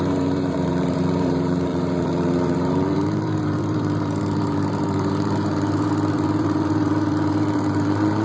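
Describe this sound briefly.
Mudd-Ox Max IV amphibious ATV's engine running at low throttle as the machine swims.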